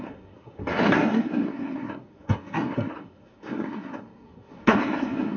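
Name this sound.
doorstop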